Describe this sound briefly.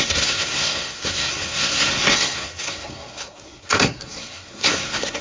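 A corded oscillating multi-tool whines steadily as it cuts at the edge of an access opening, its pitch dipping slightly under load.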